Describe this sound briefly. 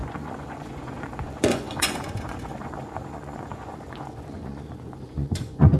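Metal ladle clinking and scraping against a stainless steel cooking pot as a boiling vegetable soup is stirred, in irregular knocks over a steady bubbling of the boiling broth.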